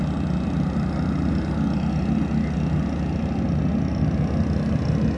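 An engine idling steadily, a low even running note with no change in speed.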